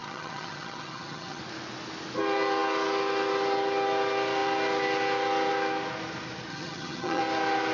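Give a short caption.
Diesel locomotive air horn on a BNSF ES44AC, a chord of several notes, sounding long, long, short, long for a grade crossing.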